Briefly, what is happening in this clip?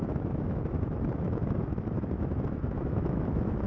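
Wind buffeting the microphone of a camera mounted on the outside of a moving car, mixed with the car's road and tyre noise: a loud, steady rumble with no let-up.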